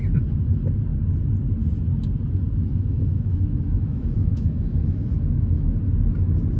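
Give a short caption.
Road noise inside a moving car's cabin: a steady low rumble of engine and tyres, with a few brief clicks and rattles.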